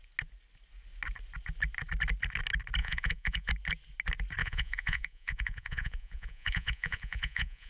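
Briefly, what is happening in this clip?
Wind buffeting the camera's microphone while skiing downhill, with skis scraping and clattering over packed, groomed snow.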